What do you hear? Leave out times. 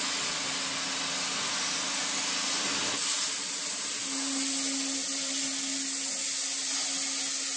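Oxy-fuel cutting torch on a CNC torch table hissing steadily as it cuts steel plate, with a faint steady hum underneath.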